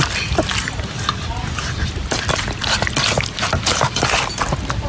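Wet squelching and irregular clicking of bare hands kneading and squeezing raw duck pieces in a seasoning marinade in a metal bowl.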